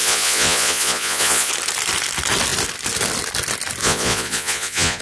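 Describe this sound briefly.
Clear plastic bag and poly mailer crinkling and rustling as a T-shirt is handled and pulled out of them, with sharp crackles throughout.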